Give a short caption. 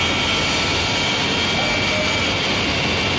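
Gypsum board PVC laminating machine running: loud, steady machinery noise with a constant whine of several high tones over a low hum.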